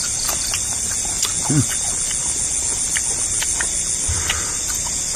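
Night chorus of crickets, a steady high-pitched trilling, with a few faint clicks and a brief murmur from a person about one and a half seconds in.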